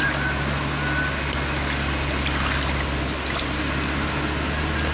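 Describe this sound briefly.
Splashing in shallow lake water as a large hooked fish is handled at the shoreline.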